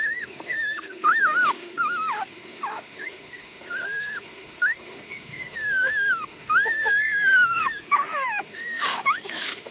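Newborn puppies squeaking and whimpering while nursing: many short, high-pitched calls that bend up and down in pitch, one after another. A few soft clicks about one and a half seconds in and again near the end.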